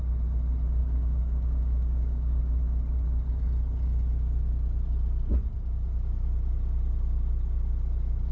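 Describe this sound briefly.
The diesel engine of a 2015 Volvo VNL sleeper-cab truck tractor idling steadily, heard from inside the cab. A few knocks sound over it.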